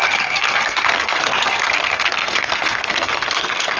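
Crowd applauding, a dense steady clapping.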